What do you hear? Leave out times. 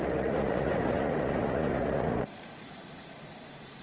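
Race car engine running hard, heard from inside the stripped, roll-caged cabin of a Volvo 122 Amazon wagon: loud and steady with engine and wind noise, the engine note shifting pitch a few times.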